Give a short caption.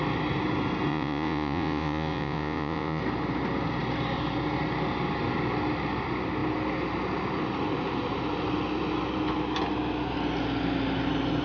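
Tracked JCB excavator's diesel engine running steadily while it digs and loads a tipper truck, with a steady hum from the machine throughout.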